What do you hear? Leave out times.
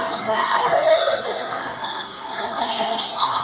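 Basketball dribbled on a hardwood gym floor, its bounces echoing in the hall, over the voices of players and spectators.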